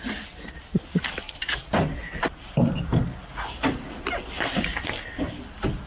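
A series of short, separate clicks and knocks from a Land Rover Discovery 3's open bonnet being handled and pulled down.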